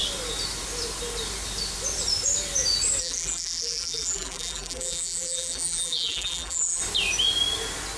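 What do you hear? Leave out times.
Dawn chorus of songbirds: many short high chirps and trills throughout.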